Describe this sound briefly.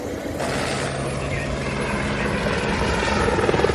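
Firefighting helicopter with a water bucket slung below it flying overhead, its rotor and turbine running steadily and growing gradually louder.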